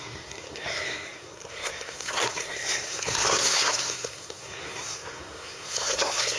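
Water splashing and sloshing as a northern pike is released into shallow water and swims off: a sharp splash about two seconds in, then a longer stretch of splashing, and more sloshing near the end.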